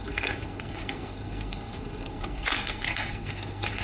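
A small lipstick box being handled and opened: faint rustling with a few light clicks, the sharpest about two and a half seconds in and several smaller ones after it.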